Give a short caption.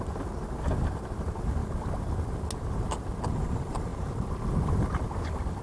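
Steady low wind rumble on the microphone.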